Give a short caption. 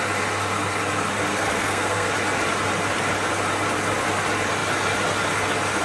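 Zanussi ZWF 1621 W front-loading washing machine running on a rinse: a steady low hum with an even hiss over it.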